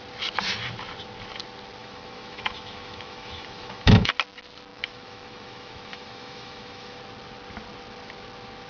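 Long metal feeding tweezers being handled: a few light clicks, then a sharp cluster of clattering knocks about four seconds in, over a steady faint hum.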